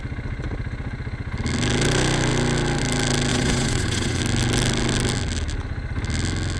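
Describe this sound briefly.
Quad bike (ATV) engines: a steady low engine rumble.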